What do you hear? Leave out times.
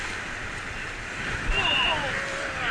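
Whitewater rapids rushing and splashing around an inflatable raft, with a few sharp knocks as the paddles and waves strike. Voices call out now and then over the water.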